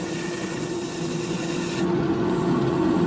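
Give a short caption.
Bench disc sander running with a steady hum, while a redgum block is pressed against the spinning abrasive disc. The rasping sanding noise comes and goes in several stretches as the wood is pushed on and eased off.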